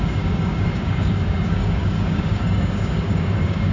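Cabin noise inside a Boeing 737-400 taxiing: its CFM56 jet engines running at low power, a steady low rumble with a faint steady high tone over it.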